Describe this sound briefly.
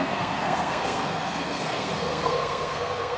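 Railway sounds.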